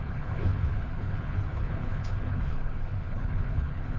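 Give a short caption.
CAF Urbos 100 tram running along the track, heard from the driver's cab.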